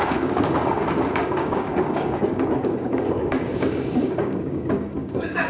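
A mass of small rubber super balls bouncing and clattering together on a wooden hallway floor and walls, a dense, continuous rattle of many quick knocks.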